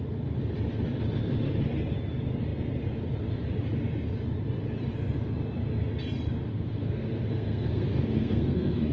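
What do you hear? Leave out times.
Freight cars of a passing freight train (boxcars and tank cars) rolling by, their steel wheels giving a steady rumble and rattle on the rails, heard from inside a car.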